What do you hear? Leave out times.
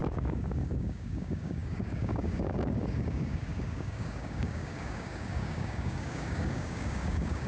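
Strong surf breaking and washing up a sandy beach, a continuous loud rush of water, with heavy wind buffeting the microphone as a low rumble.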